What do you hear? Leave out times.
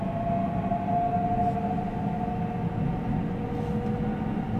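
JR West 521 series electric multiple unit pulling away from a station, heard from inside the car: the inverter-driven traction motors whine in several tones that rise slowly as it gathers speed, over the low rumble of the running gear.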